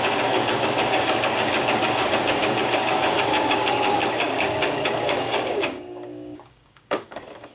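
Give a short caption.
Brother LX3817 sewing machine stitching through fabric.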